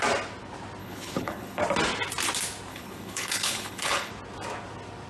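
Hard plastic polycarbonate chocolate bar mold being turned over and knocked against the countertop to release the bar: a series of sharp clacks and taps in several clusters, the loudest at the start and about one and a half seconds in.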